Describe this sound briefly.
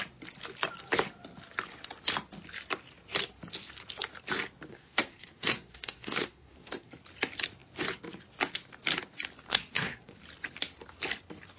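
Slime being squeezed and kneaded by hand.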